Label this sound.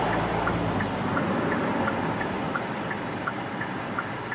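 ticking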